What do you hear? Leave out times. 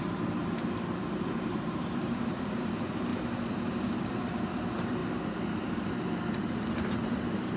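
JCB 3DX backhoe loader's diesel engine running steadily while the backhoe arm digs a trench.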